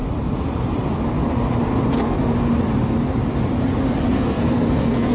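Taiwan High Speed Rail 700T trainset pulling into the platform: a steady rumble of wheels on rail that grows louder as the cars pass, with a low steady hum setting in about a second in. Two short clicks, one at the start and one about two seconds in.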